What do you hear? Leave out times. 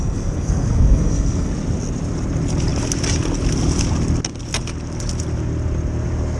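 Wind on the microphone and water slapping against the hull of a small inflatable boat.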